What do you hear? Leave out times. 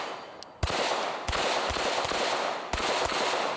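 A string of 9mm pistol shots from a Glock 19 fitted with a Radian Afterburner compensator.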